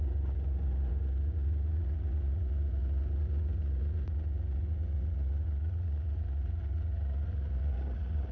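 A sailboat's auxiliary engine running steadily under way, a deep, even drone with a steady hum above it.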